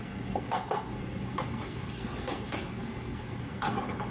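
A handful of sharp clinks and knocks from a metal sauté pan and kitchen utensils as shallots go into the pan and the pan is set back on the gas range, over a steady low background hum.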